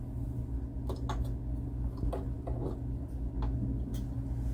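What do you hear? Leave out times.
Small motorized rotating display stand turning, with a steady low hum and scattered light clicks and ticks.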